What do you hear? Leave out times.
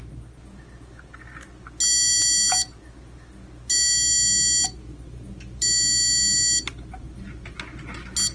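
The buzzer on a Zircon stud-sensor circuit board beeps as a hand nears its sensing plate, the hand detected as the sensor would detect a stud.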